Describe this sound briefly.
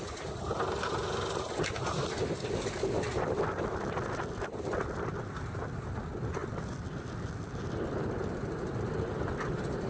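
Boat engine running steadily with wind buffeting the microphone, and a few sharp clicks scattered through.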